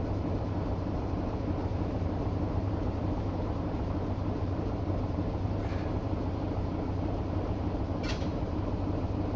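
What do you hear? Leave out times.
LDE2150 diesel-electric shunting locomotive's engine running at a steady speed as it moves a long rake of cement hopper wagons slowly.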